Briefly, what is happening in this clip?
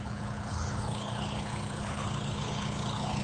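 A steady mechanical hum of running machinery, engine-like, with several steady tones over a noisy background.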